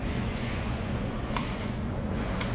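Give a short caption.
Long tuna knife cutting through a bluefin tuna's head, with repeated sharp clicks and knocks as the blade works against bone, over a steady low machine hum like an idling engine.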